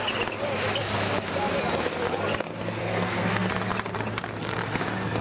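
Several rallycross cars racing, their engines running hard with a steady drone and frequent sharp cracks from the exhausts.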